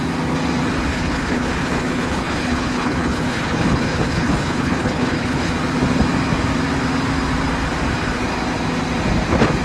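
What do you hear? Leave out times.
Steady rushing noise of hurricane wind and storm-surge floodwater, with a steady low hum underneath.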